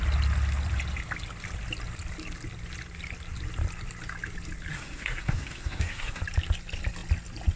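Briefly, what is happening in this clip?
Water trickling and splashing steadily in a garden koi pond, with many small irregular ticks.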